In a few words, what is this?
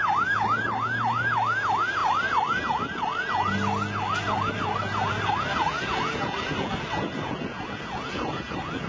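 siren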